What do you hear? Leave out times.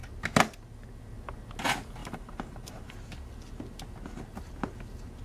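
Hands handling the stripped end of a shielded Cat6 cable and untwisting its wire pairs: scattered small ticks and rustles.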